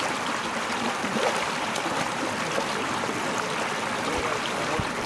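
Shallow stream water running steadily over stones, with small bubbling gurgles.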